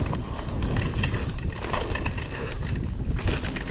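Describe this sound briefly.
Mountain bike rolling fast over a dirt singletrack: tyres on dirt, the bike rattling over bumps, and wind buffeting the microphone.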